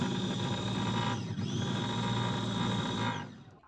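Electric food chopper with a glass bowl and stainless motor head running at high speed, grinding ginger, sugar and chilli into a paste. The motor whine dips and spins back up about one and a half seconds in, then winds down and stops near the end.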